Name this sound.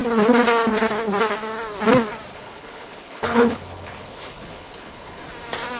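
insect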